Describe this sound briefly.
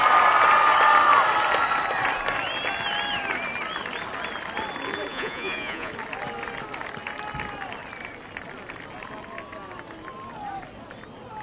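Large crowd cheering, whooping and shouting over applause.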